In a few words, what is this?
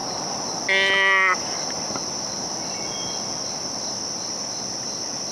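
deer call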